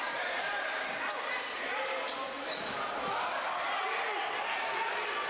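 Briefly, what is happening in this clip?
Live gym sound of a basketball game: a basketball bouncing on the hardwood court amid indistinct crowd voices, echoing in a large hall.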